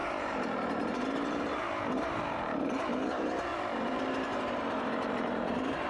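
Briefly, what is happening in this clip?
Kawasaki KX100 two-stroke dirt bike engine running at low speed, its pitch rising and falling with the throttle.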